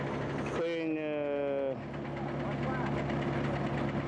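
Steady engine idling from road-paving machinery (asphalt paver or dump truck) at a worksite. Over it a man's voice holds a long hesitant vowel about a second in and makes a brief sound near 3 s.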